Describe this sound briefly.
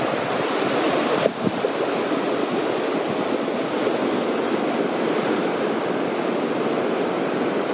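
Ocean surf breaking on a sandy beach: a steady rushing wash.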